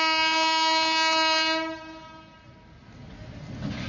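Air horn of an approaching WAP-7 electric locomotive sounding one long, loud, single-pitched note that cuts off about two seconds in. A low rumble of the oncoming train builds toward the end.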